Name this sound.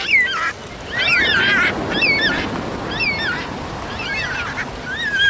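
birds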